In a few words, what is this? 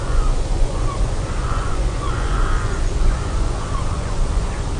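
bird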